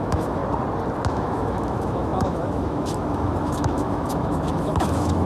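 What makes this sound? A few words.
basketball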